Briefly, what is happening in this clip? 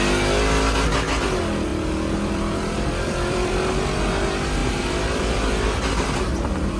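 A 500-plus-horsepower 1999 Chevy S10 street truck's engine accelerating hard up through the gears.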